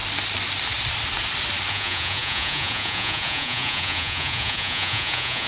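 Burger patties frying on the hot steel plate of a 17-inch Blackstone propane griddle, giving a steady sizzle with a faint low hum underneath.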